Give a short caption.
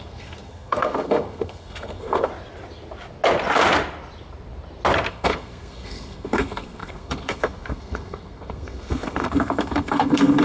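Knocks and plastic-and-metal clatter of a folding plastic workbench being set up and its bar clamps slotted into the top and adjusted.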